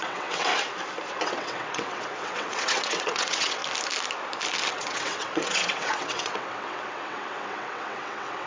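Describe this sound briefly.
Cardboard packaging being opened and items in clear plastic wrap handled: irregular crinkling and rustling with sharp clicks of card.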